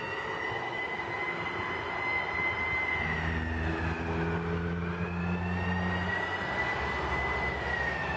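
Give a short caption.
Fire truck siren coming closer.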